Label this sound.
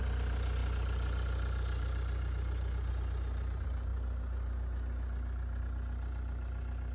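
diesel engine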